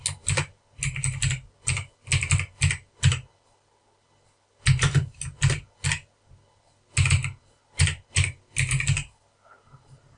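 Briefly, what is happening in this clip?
Typing on a computer keyboard: quick runs of keystrokes in three bursts.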